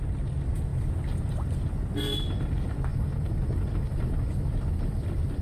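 A vehicle horn gives one short toot a little past a third of the way in, over a steady low rumble.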